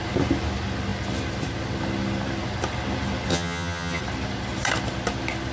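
Plastic parts of a homemade mini vacuum's motor housing being handled, giving a few sharp clicks and knocks, the loudest about four and a half seconds in, over a steady low hum.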